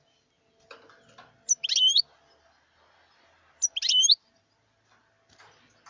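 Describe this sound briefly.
European goldfinch calling.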